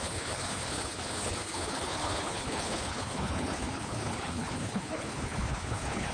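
Steady rush of flowing water, an even, unbroken noise.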